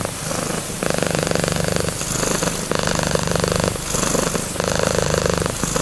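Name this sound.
cat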